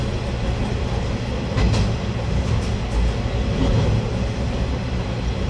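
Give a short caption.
KiHa 120 diesel railcar running along jointed track.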